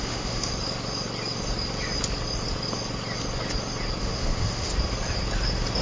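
Crickets chirping at night in a steady pulsing rhythm with a continuous high trill, over a low steady rumble.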